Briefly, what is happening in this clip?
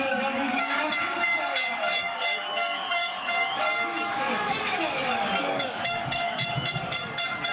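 Men's voices shouting and calling across an open football pitch.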